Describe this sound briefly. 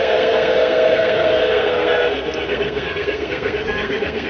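Steam train running.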